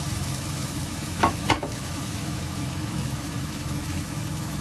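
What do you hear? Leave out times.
Egg-soaked slice of bread for French toast sizzling steadily as it fries in a nonstick frying pan.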